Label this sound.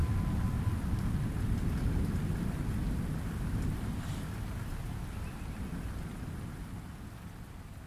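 thunderstorm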